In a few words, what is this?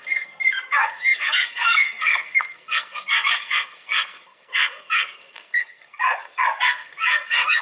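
dog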